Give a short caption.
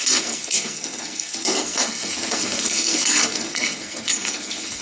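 Garlic cloves, dried red chillies and cumin, fennel and coriander seeds sizzling steadily in hot mustard oil in a steel kadhai, tempering before they go into the vinegar. A steel ladle stirs them, clicking and scraping against the pan many times.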